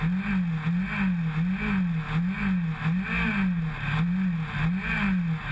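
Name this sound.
motorcycle engine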